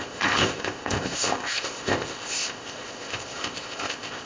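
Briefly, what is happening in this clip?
Irregular clicks, taps and knocks of an HP Stream 13 laptop's plastic case being handled on a bench: pressed, opened, laid flat and turned over.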